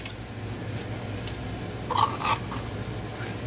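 A metal spoon scraping thick canned chili out of a tin can into a pot: two short scrapes about one and a half seconds in, then a click near the end, over a low steady hum.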